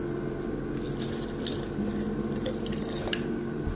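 Water poured from a plastic measuring jug into a glass jar of olive dressing: a faint, steady pour with a few small ticks, over a low background hum.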